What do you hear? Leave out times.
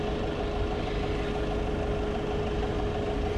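Nissan Pathfinder's YD25 four-cylinder turbodiesel idling steadily at about 1000 rpm just after a warm start, heard from inside the cabin.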